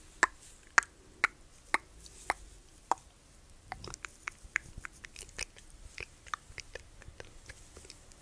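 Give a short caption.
Close-miked ASMR mouth sounds.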